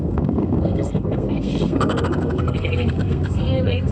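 Speedboat engine running steadily under wind buffeting the microphone, with a woman's voice over it about halfway through and again near the end.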